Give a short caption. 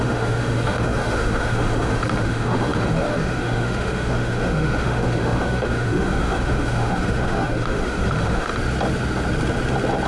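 Land Rover Defender Td5 five-cylinder turbodiesel running at a steady engine note as it drives along a rough dirt track, with scattered small knocks and rattles from the bumps.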